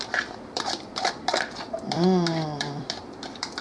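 A utensil knocking and scraping mashed banana out of a plastic bowl into a stainless steel mixing bowl: a quick, uneven run of sharp clicks and clinks. A short stretch of voice comes about two seconds in.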